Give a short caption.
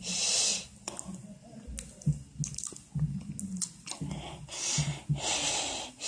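A man breathing heavily and wheezily through his open mouth right against the microphone.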